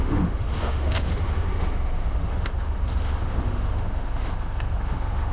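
Steady low rumble of a boat on open water, with wind on the microphone, and a few light clicks and faint squeaks.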